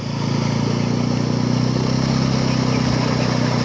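Small boat's outboard motor running steadily at a constant low drone, swelling a little about halfway through.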